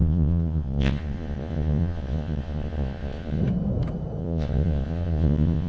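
Electric windscreen adjuster of a Yamaha FJR1300 ES raising the screen: a click about half a second in, then a thin motor whine for about two and a half seconds that stops, followed by two more short clicks. A steady low rumble runs underneath.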